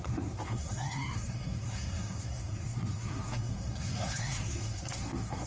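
Newborn macaque giving a few faint, short, high-pitched whimpering coos, each rising or arching in pitch, crying for its mother, with a few light ticks of rustling among them.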